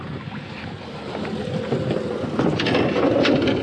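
Steady wind and water noise around a small open fishing boat, with a few light clicks and knocks starting about two and a half seconds in.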